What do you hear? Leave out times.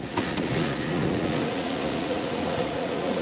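Tropical-storm-force wind gusting hard with driving rain.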